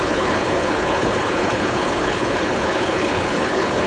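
Steady rushing noise of airflow and air-conditioning on a Boeing 737-800 flight deck on approach, with the landing gear and flaps down.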